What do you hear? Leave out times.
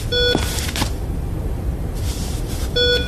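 Medical heart monitor beeping.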